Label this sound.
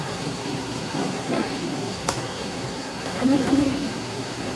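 bending machine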